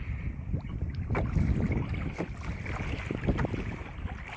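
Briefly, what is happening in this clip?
Wind buffeting the microphone on a fishing kayak at sea, a steady rumble, with water against the hull and scattered sharp clicks and knocks throughout.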